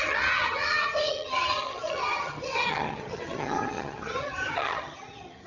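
Young children's voices speaking and calling out on stage, busiest in the first two seconds, then two falling calls later on.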